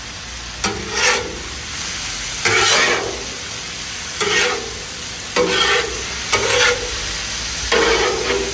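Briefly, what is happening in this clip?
Calf liver and onions in hot sauce sizzling on a Blackstone steel flat-top griddle.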